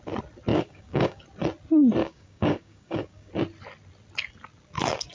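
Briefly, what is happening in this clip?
Close-miked chewing and biting of hand-eaten rice with sambal goreng pete.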